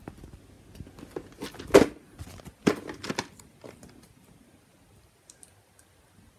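Plastic VHS tape case being handled and turned over in the hand: a run of clicks, knocks and crackles, the loudest two about two and three seconds in, thinning to a few faint ticks after about four seconds.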